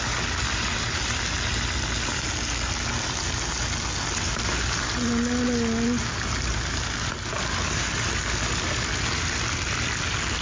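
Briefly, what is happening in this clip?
Whole seasoned hassa (armored catfish) sizzling steadily as they fry in oil in an aluminium pot. A metal spoon clicks against the pot a few times as the fish are turned.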